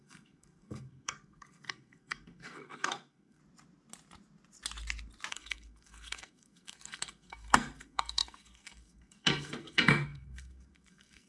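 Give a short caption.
Clear slime being mixed and squeezed by hand.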